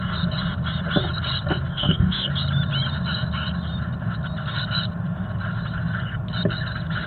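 Chickadee nestlings giving thin, high begging peeps inside a wooden nest box, mostly around one and a half to two and a half seconds in, over a steady low hum. A few sharp scratching knocks come as the birds move about on the nest.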